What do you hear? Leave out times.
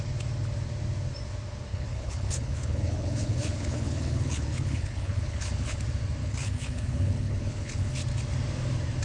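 Knife shaving crisp slices off green mangoes into a bowl: a string of short, sharp cutting sounds at an uneven pace.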